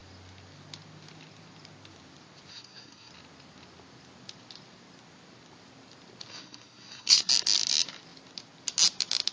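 Plastic zip tie pulled tight by hand through its ratchet: a few faint handling clicks, then a burst of rapid clicking about seven seconds in and a quick run of sharper clicks near the end.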